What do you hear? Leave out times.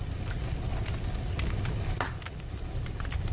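Wood fire burning in a fireplace.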